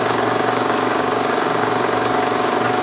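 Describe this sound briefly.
A 16 mm film projector running steadily, its motor and film mechanism making a constant mechanical whir with a hum that never changes.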